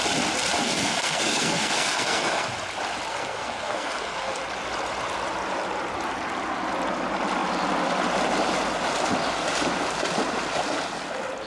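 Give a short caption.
Appenzeller Sennenhund running and swimming through a shallow river.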